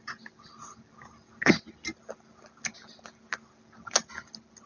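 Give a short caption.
Hard, crumbly white bar being bitten and crunched: crisp, irregular cracks and snaps, several in quick clusters, with quieter chewing between them.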